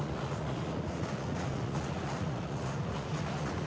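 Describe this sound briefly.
Thal Express passenger train running steadily, heard from inside a carriage at the window: a continuous loud, low rumble of wheels on track and rattling coaches.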